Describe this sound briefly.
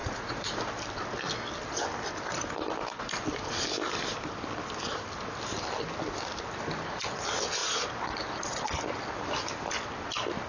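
Close-up eating sounds of people chewing chicken and rice by hand: irregular smacks, small crunches and clicks, with a few brief pings of tableware.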